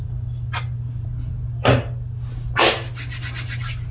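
A man drinking beer from an aluminium can: quiet swallowing and handling sounds, with a short sharp sound about two seconds in and a louder one just before three seconds, followed by a breathy rush of air that fades over about a second. A steady low hum runs underneath.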